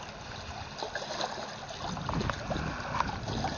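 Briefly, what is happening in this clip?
Small waves lapping and sloshing close by, an uneven trickle of little splashes, with a low rumble swelling up now and then.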